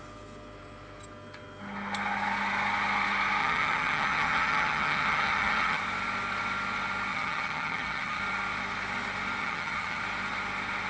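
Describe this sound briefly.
Mini mill's spindle motor running steadily while a twist drill bores into a small brass part.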